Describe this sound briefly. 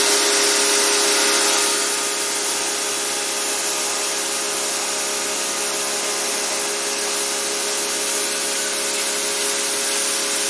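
Portable electric pressure washer (hidrojet) running, its motor humming steadily under the hiss of the water jet spraying the evaporator coil of a split air-conditioner's indoor unit.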